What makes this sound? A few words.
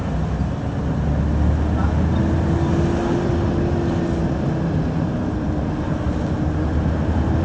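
bus engine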